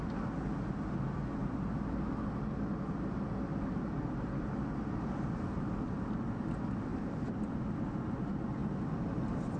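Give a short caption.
Steady road and engine noise of a moving car heard from inside its cabin, tyres rolling and engine running at road speed.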